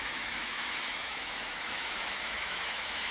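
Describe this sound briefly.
Traffic on a rain-wet street: an even hiss of car tyres on wet road and falling rain.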